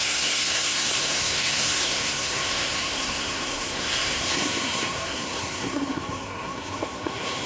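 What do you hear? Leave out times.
Curry gravy ladled into hot oil and fried onion slivers in a metal pan.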